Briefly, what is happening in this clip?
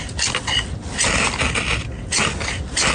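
Knife scraped hard down a ferrocerium rod, about seven quick rasping strikes throwing sparks into dry wood shavings to light a fire.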